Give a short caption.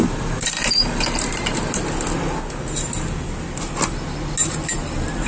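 Clutch plates of a TVS 50 moped engine being stacked onto the clutch hub: scattered light metallic clinks and clicks.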